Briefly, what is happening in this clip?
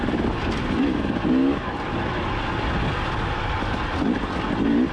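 Dirt bike engine running under load as the bike is ridden, revving up and down over and over.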